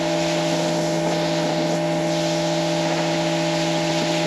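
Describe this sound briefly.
Kärcher K5 electric pressure washer running steadily with the trigger held: a constant motor-and-pump hum under the hiss of the water jet spraying onto a golf cart.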